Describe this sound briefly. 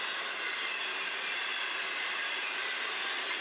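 Freight train's double-stack container well cars rolling past, steel wheels clattering on the rails with faint high ringing tones.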